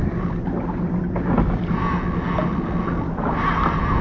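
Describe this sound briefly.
Wind buffeting the microphone and choppy sea water lapping against a plastic fishing kayak's hull.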